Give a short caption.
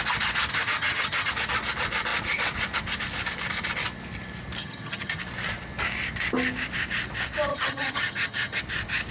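Wooden walking stick being hand-sanded with rapid, even back-and-forth scraping strokes, smoothing the wood so it won't splinter.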